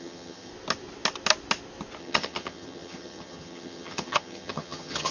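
A run of sharp, irregular clicks and taps in small clusters, starting about half a second in, over a faint steady hum.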